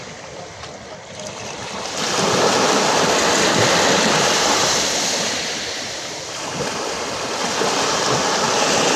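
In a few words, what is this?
sea waves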